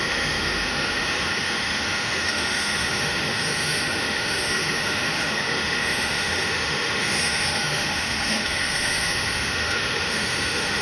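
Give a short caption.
Wood lathe running steadily while a hand-held chisel is held against the spinning wooden workpiece, shaving off chips in a continuous even noise with a faint motor hum underneath.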